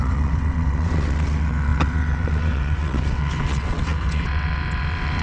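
Steady low mechanical drone. About four and a half seconds in, a higher steady hum joins it as a small 12 V air pump for a live-bait bucket starts running, once its plug makes contact in a rusty cigarette-lighter socket.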